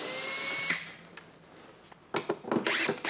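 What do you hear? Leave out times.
Cordless driver backing screws out of a plywood crate panel. It starts in short trigger bursts.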